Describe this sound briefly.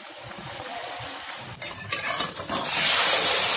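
Kitchen cooking sounds in quick cuts: a spoon scraping and stirring through thick dal in a pot.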